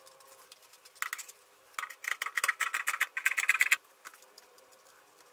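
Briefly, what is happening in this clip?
Scissors cutting through thin underwear fabric.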